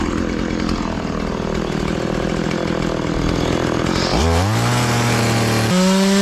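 Two-stroke gas chainsaw idling roughly, then revved up sharply about four seconds in and held at a steady high speed, stepping up to a still higher pitch near the end.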